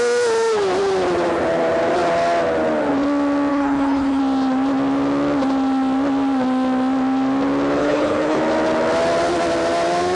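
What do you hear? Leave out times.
Yamaha R6's inline-four engine at high revs, heard from on board the bike, its high-pitched note sliding down and up with speed.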